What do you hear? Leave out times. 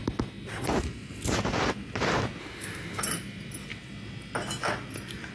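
Stainless steel kitchen vessels clinking and knocking.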